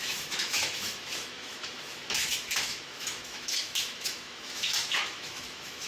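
Packing tape being pulled and torn off a cardboard shipping box: a string of short, irregular noisy rips with the cardboard scraping and flexing.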